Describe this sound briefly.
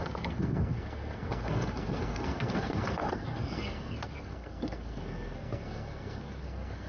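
Safari vehicle's engine running with a steady low rumble and wind on the microphone.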